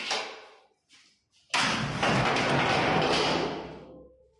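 A few short knocks at the start, then about two seconds in a sudden loud crash that lasts about two seconds and dies away: a worker falling during ceiling plastering work, with things coming down with him.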